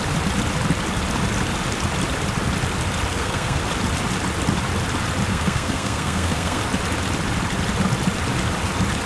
São Miguel-Azores-Portugal, Caldeira Velha, running creek